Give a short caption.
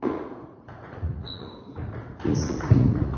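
Table tennis ball clicking off the table and bats: a few scattered bounces.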